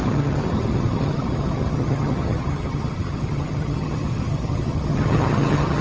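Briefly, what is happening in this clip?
Ocean surf breaking and washing up a sandy beach, swelling and easing several times as waves run in, with wind buffeting the microphone.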